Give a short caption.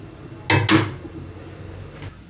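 Steel kitchen knives clacking one by one against a wall-mounted magnetic knife strip.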